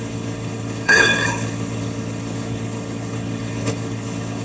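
A single sharp clink about a second in, ringing and fading briefly: a measuring cup knocking against the rim of a glass mixing bowl as milk is poured in. A steady low hum sits underneath.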